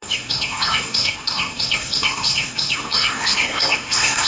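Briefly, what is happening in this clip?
Birds calling.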